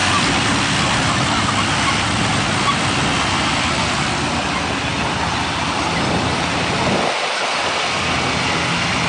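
Diesel farm tractor engines running as tractors drive slowly past one after another, with a short dip in the low engine sound about seven seconds in.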